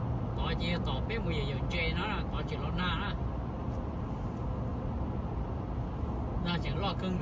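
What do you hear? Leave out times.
Steady road noise of a car driving at highway speed, heard from inside the cabin: an even low drone with tyre hiss.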